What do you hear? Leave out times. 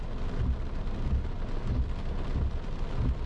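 Heavy rain drumming on a car's roof and windshield, heard from inside the car: a loud, dense, fast pattering.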